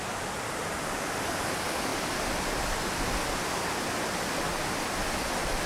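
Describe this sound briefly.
Small mountain creek rushing over boulders and spilling down a little waterfall into a pool: a steady rush of water.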